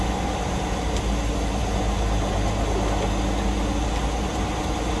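Semi-truck's diesel engine running steadily at low revs, a deep even rumble with no change in pitch.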